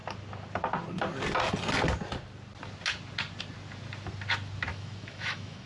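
Irregular clicks and light knocks of hard plastic parts being handled and snapped into place on a snowmobile ski, a quick cluster in the first couple of seconds and then single clicks.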